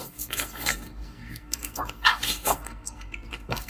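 Chunks of blue-coloured ice being bitten and chewed close to the microphone: a run of irregular, crisp crunches, several a second, loudest at the start and again just before the end.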